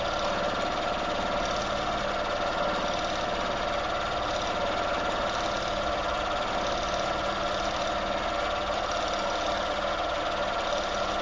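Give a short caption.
Domestic sewing machine running steadily through free-motion quilting, the needle stitching continuously through the layered quilt as it is moved under gloved hands.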